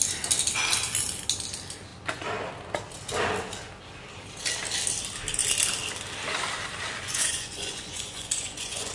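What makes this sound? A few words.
plastic toy pieces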